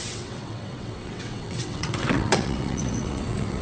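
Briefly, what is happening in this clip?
A door being unlatched and swung open, with a sharp click and a short high squeak.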